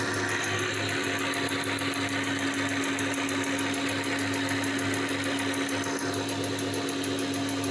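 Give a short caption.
Common-rail diesel injector test bench running.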